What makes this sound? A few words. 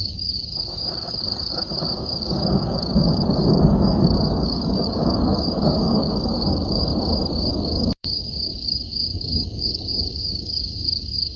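thunder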